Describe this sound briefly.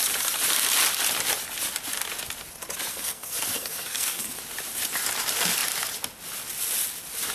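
Packing tape being slit and cardboard box flaps pulled open.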